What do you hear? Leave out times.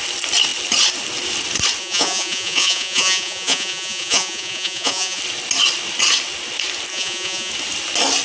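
Chopped onions and chilli frying in hot oil in a kadai, sizzling steadily, while they are stirred.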